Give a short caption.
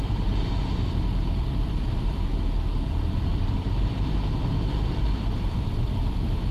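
Cessna 152's four-cylinder Lycoming engine and propeller droning steadily, heard inside the cockpit on final approach and landing.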